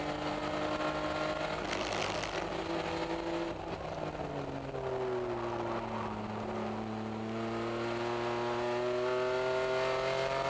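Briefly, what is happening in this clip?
Race-prepared BMW Z3 Coupe straight-six engine heard from inside the cockpit at racing speed.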